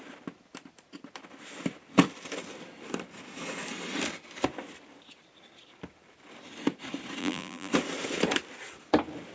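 Opinel No. 10 carbon-steel folding knife slicing through packing tape along the seams of a cardboard box: irregular scrapes, sharp taps and crinkling of tape and cardboard, with the box being handled.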